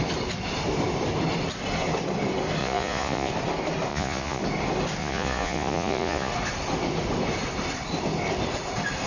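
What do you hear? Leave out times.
A Japanese level-crossing alarm rings in a steady, even pulse.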